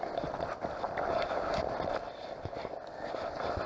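Footsteps on an overgrown forest trail, with brush and branches swishing against clothing as someone walks. It comes as an irregular run of soft thuds and scrapes.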